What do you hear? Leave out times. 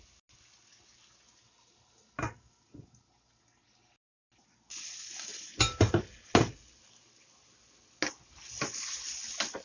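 Prawn cuttlefish balls sizzling in oil in a stainless steel pan with chopped ginger, garlic and onion, with scattered clicks and scrapes of a spatula stirring them.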